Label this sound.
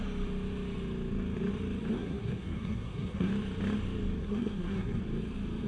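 ATV engine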